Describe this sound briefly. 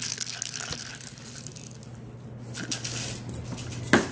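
Dry kibble rattling and clicking inside a plastic treat-dispensing ball as a puppy pushes and rolls it along the floor.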